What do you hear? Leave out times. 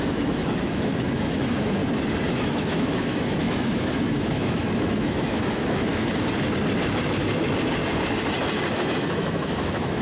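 Freight cars of a BNSF train rolling past close by at steady speed: a continuous rumble of steel wheels on rail with the clickety-clack of wheels over rail joints.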